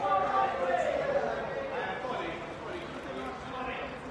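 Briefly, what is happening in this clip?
Several voices talking and calling out over each other: photographers shouting directions to the person they are photographing.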